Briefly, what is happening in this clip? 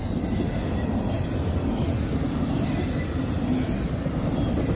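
Double-stack intermodal freight train passing close by at speed: a steady noise of container well cars' steel wheels running over the rails.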